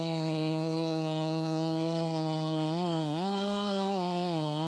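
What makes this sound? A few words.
chainsaw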